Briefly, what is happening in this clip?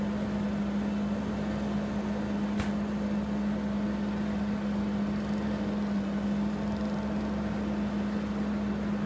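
Autocar garbage truck with a Heil Curotto-Can front loader, stopped while emptying recycling carts.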